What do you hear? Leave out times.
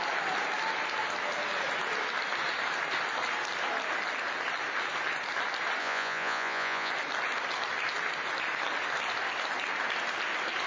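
Audience applauding, a dense and steady round of clapping that keeps going without letting up.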